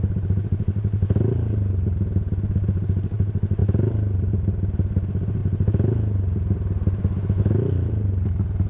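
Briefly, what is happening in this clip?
Yamaha Crypton 135's single-cylinder four-stroke engine idling while the bike stands still.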